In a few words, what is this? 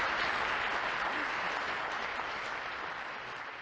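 applause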